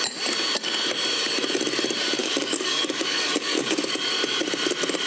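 Electric hand mixer running steadily with a high whine, its beaters whipping egg whites and sugar in a glass bowl.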